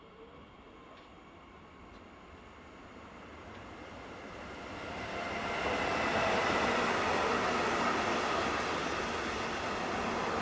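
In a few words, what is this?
freight train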